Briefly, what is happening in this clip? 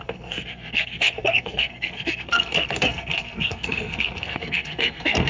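Dog panting inside a wire-door pet carrier, with many quick, irregular clicks and rattles.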